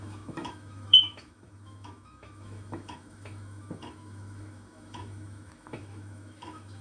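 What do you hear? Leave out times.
A wooden spatula stirs milk simmering and reducing in a saucepan.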